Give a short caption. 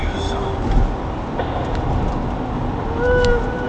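Car driving, heard from inside the cabin: a steady low rumble of road and engine noise.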